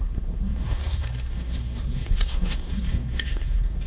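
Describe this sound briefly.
Crinkling and rustling of small torn plastic wipe wrappers and packaging scraps being gathered up.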